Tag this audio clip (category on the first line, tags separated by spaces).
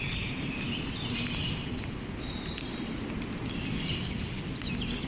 Soundscapes > Nature
phenological-recording weather-data alice-holt-forest modified-soundscape soundscape field-recording data-to-sound nature raspberry-pi Dendrophone natural-soundscape artistic-intervention sound-installation